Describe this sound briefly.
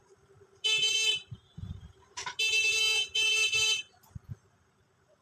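A horn honking loudly in seven short blasts, mostly in pairs, each one a steady, flat pitch that starts and stops abruptly.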